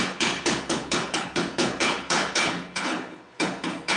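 Chipping hammer rapidly striking a fresh stick-weld bead to knock the slag off, sharp metal-on-metal blows at about four a second, with a short pause a little past three seconds in before the strikes resume.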